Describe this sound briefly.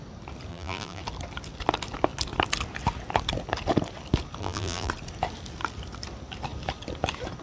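A dog eating a soft mash of scrambled egg, sweet potato and paprika from a bowl, close to the microphone: wet chewing and lapping, with many irregular sharp clicks throughout.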